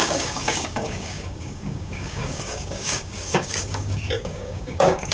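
Felt-tip marker scribbling on paper as small boxes are coloured in: a soft, faint scratchy rubbing, with a sharp knock about five seconds in.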